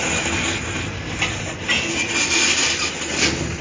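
Freight train tank cars rolling past over a road grade crossing: a steady rumble of wheels on rail, with a few sharp clicks as wheels pass over rail joints.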